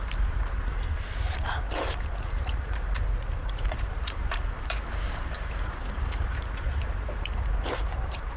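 Instant noodles being slurped with chopsticks, twice, about two seconds in and again near the end, with many small clicks between, over a steady low rumble.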